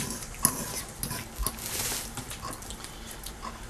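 A person eating at a table: soft chewing and mouth noises, with small scattered clicks of a fork against a plate.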